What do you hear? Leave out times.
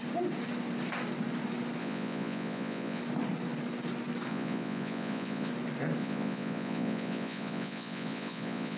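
Cooked rice stir-frying in a metal wok: a steady sizzle, with a metal spoon scraping and clicking against the pan a few times, mostly early on. A steady low hum runs underneath.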